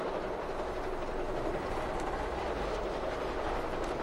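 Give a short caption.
Steady rumble of a moving passenger train heard from inside the carriage, with a few faint clicks now and then.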